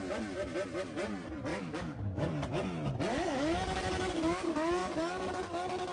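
A sport bike's engine is revved in quick repeated throttle blips, then rises and is held at high revs with small wobbles as the rear tyre spins in a burnout.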